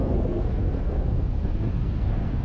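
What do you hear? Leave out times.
Strong wind buffeting the microphone in a steady low rumble, with ocean surf beneath it.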